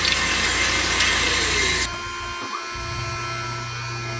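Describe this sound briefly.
Hydmech S-20A horizontal band saw running with a steady machine hum.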